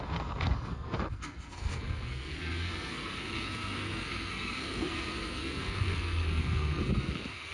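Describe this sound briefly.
Renault Clio Mk2 car engine running.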